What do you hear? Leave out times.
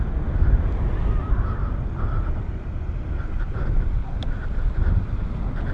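Wind rumbling on the microphone and tyre noise while riding a Jackrabbit micro e-bike.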